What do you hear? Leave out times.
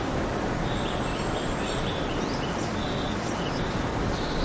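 Outdoor nature ambience.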